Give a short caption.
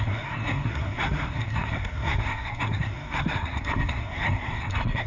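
Wind buffeting the microphone of a walker's wide-angle action camera, a steady low rumble and flutter.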